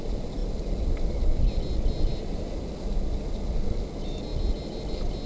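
Wind buffeting the action camera's microphone: a low, uneven rumble that gusts up and down.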